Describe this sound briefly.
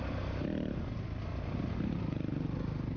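Four-stroke single-cylinder dirt bike engine running under way, its pitch rising and falling with the throttle.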